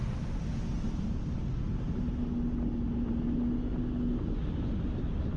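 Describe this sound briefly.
Bass boat's outboard motor running steadily at speed, a low even drone under a loud rush of wind over the microphone.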